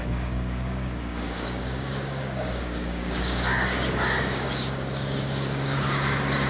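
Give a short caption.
Maruti Esteem car's engine running at a steady pitch.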